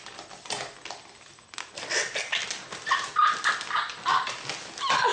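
Short high-pitched animal yips and whimpers, several a second from about two seconds in, over light rustling and clicks.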